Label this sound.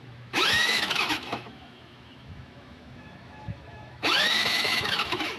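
starter motor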